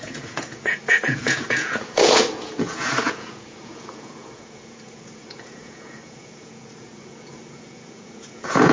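Hand-crafting handling sounds: aluminum craft wire being wrapped around a wire ornament frame, with scattered rustles and clicks and one sharp click about two seconds in. Near the end, a single louder knock, as of pliers set down on a wooden table.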